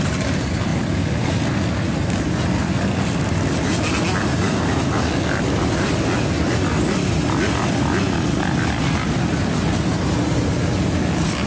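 Many motorcycle, dirt bike and ATV engines running together, a loud, steady, dense engine rumble with no pauses.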